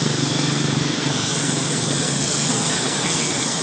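Steady outdoor background hiss with a low engine hum that fades away about a second in.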